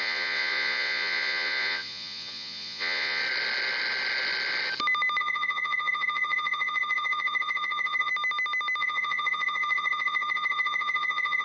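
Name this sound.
weather radio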